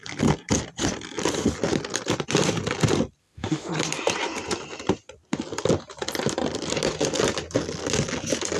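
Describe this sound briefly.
Scissors cutting through a stiff clear plastic blister pack, with irregular sharp snips and clicks and the plastic crinkling and crackling as it is handled, broken by a few short pauses.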